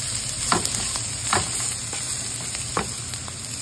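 Sliced bitter gourd sizzling steadily in oil in a frying pan as it is stirred with a spatula, with three sharp knocks of the spatula against the pan.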